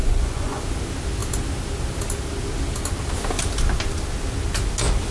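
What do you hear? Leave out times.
Computer mouse button clicks: a handful of sharp clicks, several in quick pairs.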